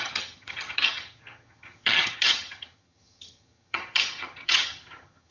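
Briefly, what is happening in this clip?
Magnetic building sticks clicking onto metal connector balls and being set down on a wooden tabletop: a string of sharp clicks and light rattles.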